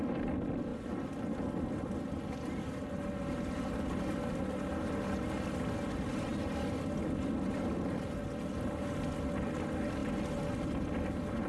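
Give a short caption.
Small motor launch's engine running steadily under way, a droning hum with wind noise on the microphone and the rush of water.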